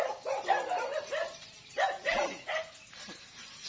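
A dog yapping in a rapid series of short, high-pitched yips and barks, with a short pause about one and a half seconds in before another burst.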